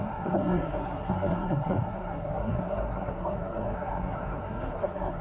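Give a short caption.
Corsair F-24 MKII trimaran sailing fast in strong wind: steady rush of water along the hulls and wind.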